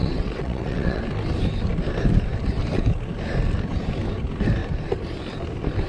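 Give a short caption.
Mountain bike ridden off-road: a steady rumble of tyres and wind on the microphone.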